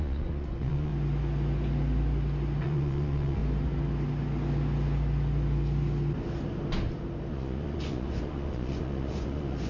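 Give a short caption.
Kubota skid steer's diesel engine running while it moves a round bale, its engine speed shifting up and down several times, with a few light knocks and clanks.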